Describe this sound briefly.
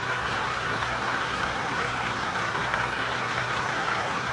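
Steady rush of fast river water around a half-submerged pickup truck.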